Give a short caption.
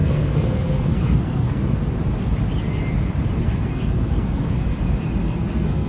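Outdoor park ambience: a steady low rumble with a thin, steady high-pitched drone over it and a few faint short chirps.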